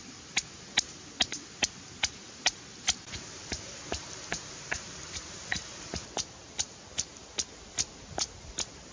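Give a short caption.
Stone pestle pounding dried red chilies in a stone mortar.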